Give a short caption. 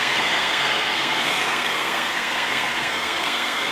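MAP gas hand torch burning with a steady hiss of its blue flame.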